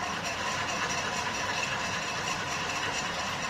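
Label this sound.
background noise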